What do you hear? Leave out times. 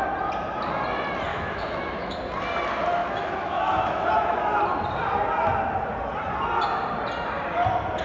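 Basketball being dribbled on a hardwood gym floor, with spectators talking throughout in a large, echoing gym.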